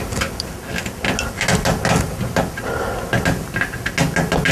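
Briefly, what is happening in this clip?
Hands pressing and smoothing a stick-on tank pad onto a motorcycle fuel tank. Faint, irregular rubbing and rustling with scattered light clicks and taps.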